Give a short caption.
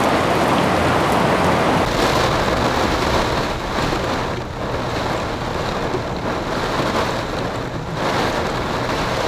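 Heavy rain pouring down in a storm, with gusty wind: a continuous rush of noise that swells and eases with the gusts.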